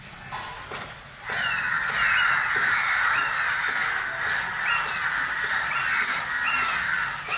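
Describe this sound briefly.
Crows cawing repeatedly, several calls overlapping.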